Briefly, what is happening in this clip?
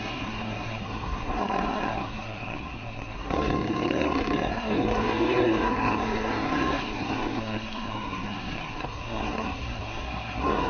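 Motocross dirt bike engine being ridden hard, its pitch climbing and dropping back again and again as the throttle is opened and closed, with a couple of brief let-offs.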